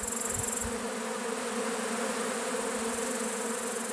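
Carniolan honeybees humming over an opened hive: a steady, even buzz, with a steady high-pitched chirring above it.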